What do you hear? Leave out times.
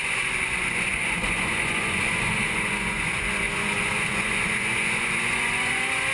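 Onboard sound of a 2007 Honda CBR600RR's inline-four engine at racing speed, its pitch rising and falling with throttle and gear changes.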